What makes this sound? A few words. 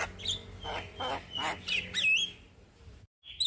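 myna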